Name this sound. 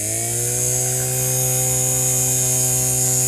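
fan motor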